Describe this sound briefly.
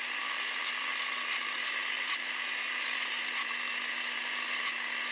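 Electric countertop blender running steadily at one speed, a constant whirring hum, as it whips egg yolk and mustard while oil is drizzled in to emulsify homemade mayonnaise.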